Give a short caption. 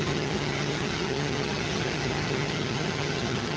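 Cabin noise of a 2007 New Flyer D40LFR diesel city bus on the move.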